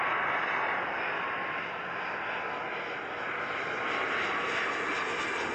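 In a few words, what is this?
jet airliner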